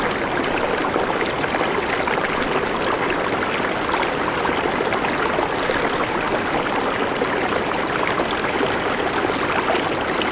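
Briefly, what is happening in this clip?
River water flowing, a steady, even murmur.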